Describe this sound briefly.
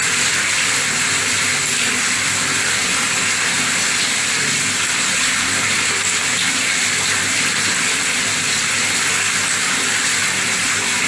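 A strong stream of tap water pouring into standing water, splashing and bubbling in a steady rush.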